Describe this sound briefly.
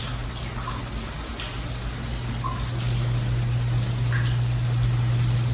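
Shower running, its spray hissing steadily onto a tiled shower floor.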